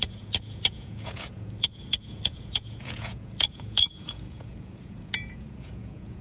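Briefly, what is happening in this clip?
Hammer tapping a steel pry bar, driving it under a three-tab asphalt shingle to break the tab loose.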